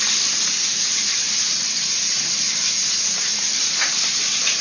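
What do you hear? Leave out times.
Bacon frying in a pan: a steady sizzle with scattered sharp pops.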